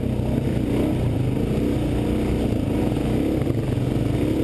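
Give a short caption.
Suzuki enduro motorcycle's engine running under load, close up from the bike itself, the revs rising and falling constantly with the throttle over rough ground, along with clattering from the bike over the bumps.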